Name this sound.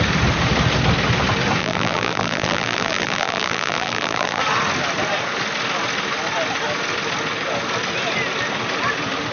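tractor engine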